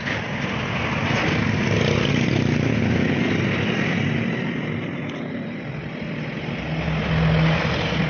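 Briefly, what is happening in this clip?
A motor vehicle passing close by on the road.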